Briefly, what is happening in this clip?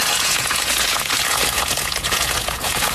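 Paper sandwich wrapper being crumpled and crinkled by hand.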